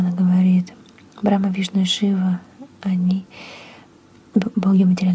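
Speech: a voice talking softly in short phrases with brief pauses between them.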